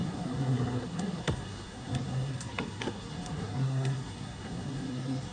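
A few small, sharp plastic clicks and taps as a fingertip handles the tiny hinged wardrobe door of a plastic Polly Pocket playset, over a steady low hum.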